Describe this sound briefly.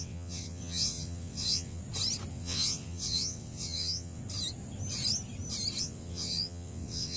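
Songbird nestlings begging from the nest.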